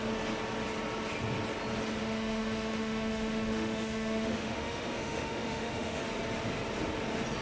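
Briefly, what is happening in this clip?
A hydraulic waste paper baler running: a steady hum and whine from its electric motor and hydraulic pump.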